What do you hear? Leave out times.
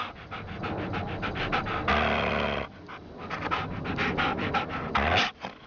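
Dog panting fast, in quick repeated breaths.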